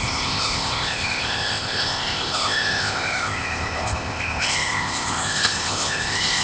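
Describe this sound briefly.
Small electric motor and gear train of a 1:18 scale RC crawler truck whining, the pitch rising and falling constantly with the throttle over a low rumble.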